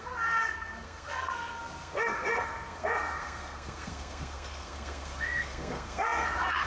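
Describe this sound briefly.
Old English Sheepdogs barking in short bursts of quick barks, with a few longer drawn-out calls between them.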